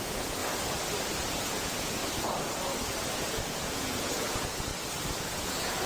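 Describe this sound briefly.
A loud, steady hiss of recording noise with a faint, muffled voice barely showing through it.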